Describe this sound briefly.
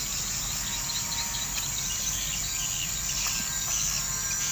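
Outdoor ambience of steady insect chirring, crickets or cicadas, over a low steady rumble.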